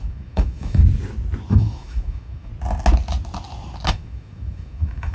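Cat pawing and rubbing against a sisal scratching pad and a fabric cat tunnel: an irregular run of short scratches, rustles and clicks, the sharpest about a second in and just after four seconds.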